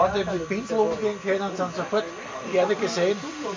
Siller-Straße, Strasshof an der Nordbahn, Österreich - locomotive ride
Eisenbahnmuseum Strasshof: short passenger ride with historic steam locomotive
Niederösterreich, Österreich, 1 May 2022